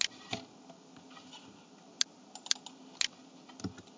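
Sparse computer keyboard keystrokes and mouse clicks, a handful of separate sharp clicks at irregular intervals.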